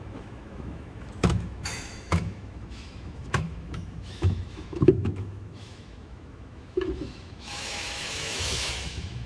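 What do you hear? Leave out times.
A run of sharp metal clanks and knocks from tools and parts being handled during work on a combine harvester's engine oil change.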